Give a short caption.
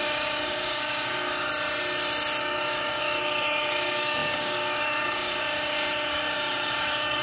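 Electric hydraulic power pack of a vertical waste-cloth baler running with a steady motor hum and whine.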